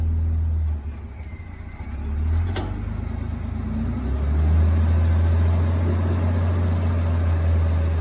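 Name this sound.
engine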